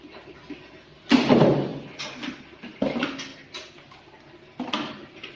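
PVC ceiling panels being handled on a tiled floor: hollow plastic knocking and sliding, one loud knock with a short scrape about a second in, then several smaller knocks and clicks.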